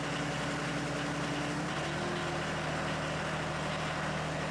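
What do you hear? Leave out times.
Kioti CS2410 compact tractor's three-cylinder diesel idling steadily just after a semi-cold start, its block heater having been plugged in for about an hour.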